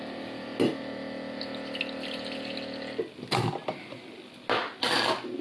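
Lavazza A Modo Mio electric milk frother humming steadily while it froths milk, with coffee being poured from a stainless steel cafetière into a mug. The frother cuts off about two and a half seconds in, followed by a few sharp clicks and a short clatter as its lid is lifted off and set down.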